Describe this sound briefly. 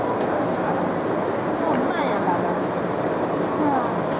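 Loud, steady machinery noise, like a workshop or factory floor, with indistinct voices faintly mixed in.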